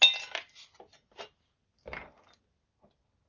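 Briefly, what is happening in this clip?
A plastic bottle of Dettol being handled and opened.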